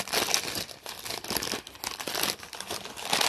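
Crinkly wrapping of a small yarn advent-calendar packet being crumpled and torn open by hand. It gives an irregular crackling, loudest near the start.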